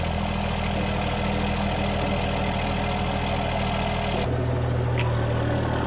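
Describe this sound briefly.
Dodge Ram pickup's diesel engine idling steadily just after starting.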